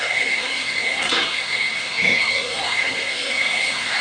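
Steady hissing background noise with a thin, high, constant whine running through it, and a sharp click about a second in.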